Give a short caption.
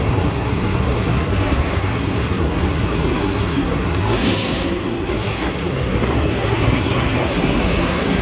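City transit buses, among them a New Flyer XD60 articulated bus, with diesel engines idling in a steady low rumble.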